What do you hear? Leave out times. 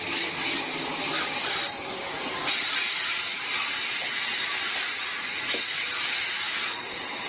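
Class 323 electric multiple unit arriving alongside the platform.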